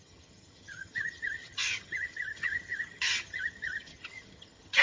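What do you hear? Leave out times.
Vervet monkey alarm calls: about six short, harsh barks spread out.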